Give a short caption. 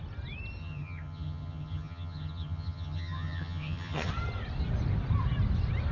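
A four iron striking a golf ball off the fairway.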